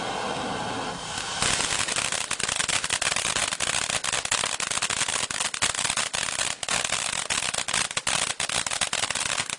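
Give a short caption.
'Peppermint Twist' ground fountain firework spraying sparks.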